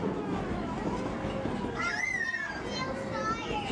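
Unclear chatter of passengers, children among them, over the steady low rumble of the moving train; a child's high-pitched call rises and falls about two seconds in.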